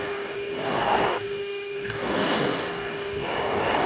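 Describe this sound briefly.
A pilot's breathing picked up by the oxygen-mask microphone on the cockpit intercom.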